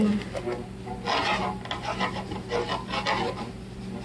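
Ink quill pen with a metal nib tip scratching across paper in short, faint strokes as words are written, about four or five strokes spaced roughly half a second to a second apart. A brief low tone sounds just at the start.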